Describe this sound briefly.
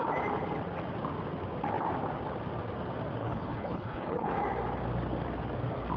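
Tennis rally.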